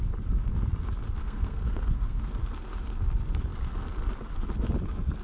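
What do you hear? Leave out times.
Wind buffeting the microphone, gusting unevenly, over the low rumble of an electric unicycle rolling across a rough dirt trail.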